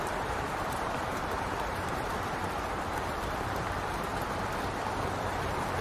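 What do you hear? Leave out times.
Steady rain falling, an even hiss with occasional sharper ticks of single drops.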